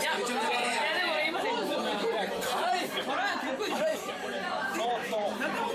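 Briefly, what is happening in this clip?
Speech only: a man talking at a table, with the chatter of other diners in a large, busy room behind.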